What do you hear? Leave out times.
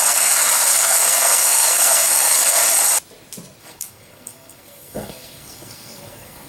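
Small electric blower forcing air into a charcoal forge.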